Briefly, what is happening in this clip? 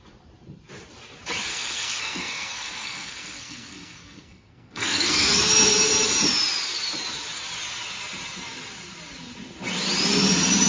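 Electric drill boring into the joint of a wooden window sash, for dowels. It runs in several bursts.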